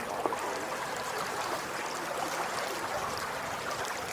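Water rushing and gurgling along the hull of a moving dinghy, a steady noise.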